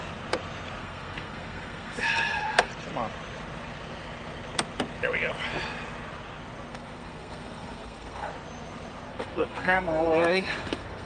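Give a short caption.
Sharp, scattered clicks and knocks of a semi truck's side fairing access door and its latch being worked by hand, over a steady low engine hum.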